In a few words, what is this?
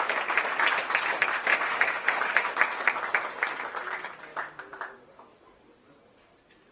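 crowd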